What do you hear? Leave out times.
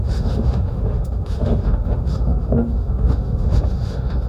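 Car driving slowly on a dirt road, heard from inside the cabin: a steady low rumble of engine and tyres.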